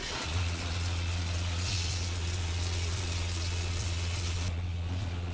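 Handheld RV shower head turned on: water hisses out in a spray, and a moment later the RV's fresh-water pump kicks in with a steady hum and keeps running as it flushes sanitizing bleach solution through the line. The hiss of the spray softens a little near the end.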